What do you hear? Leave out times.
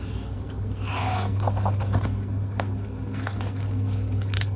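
Pages of a large photobook being turned by hand: paper rustling and sliding in short swishes with light taps.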